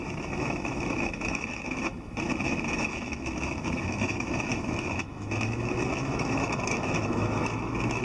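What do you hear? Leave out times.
Road traffic on a city street: a steady hum of passing cars, with one vehicle accelerating.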